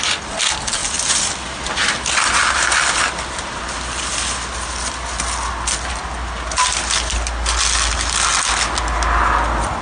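Handling noise: irregular rustling, crinkling and crackling in clusters, with a low rumble that swells in the second half.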